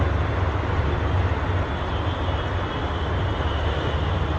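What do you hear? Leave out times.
Silk City Express passenger train running on the tracks: a steady low rumble with wheel and rail noise.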